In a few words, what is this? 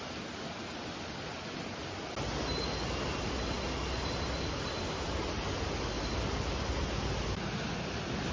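waterfall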